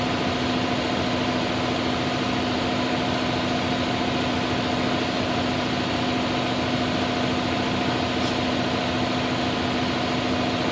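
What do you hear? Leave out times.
Steady hiss of compressed air with a constant machine hum under it, as a tire is inflated on a Coats tire changer.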